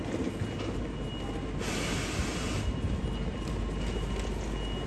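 Steady rumble and hum of electric trains standing at an underground station platform, with a hiss lasting about a second in the middle.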